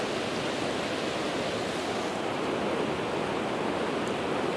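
A shallow rocky trout stream running over a riffle: a steady rush of water.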